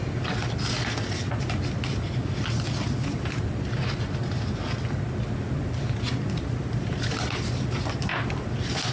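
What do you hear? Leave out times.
Glossy sticker-book pages being flipped: soft paper rustles and flaps.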